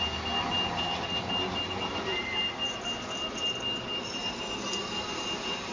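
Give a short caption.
Vintage electric tram running on the Blackpool promenade line.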